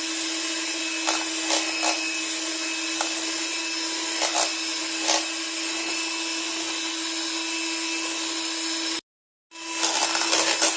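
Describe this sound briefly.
Handheld electric mixer whipping liquid cream to a foam in a plastic bowl.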